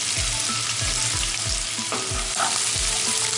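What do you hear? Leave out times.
Chopped onion sizzling steadily in a few spoonfuls of hot oil in a nonstick pan, stirred now and then with a slotted wooden spatula. This is the first stage of frying the onion until it turns translucent.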